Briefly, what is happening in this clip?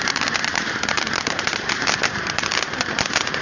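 Ground fountain fireworks spraying sparks: a steady hiss full of rapid crackles.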